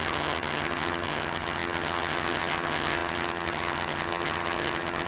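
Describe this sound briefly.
Steady vehicle cabin noise heard from inside the cab.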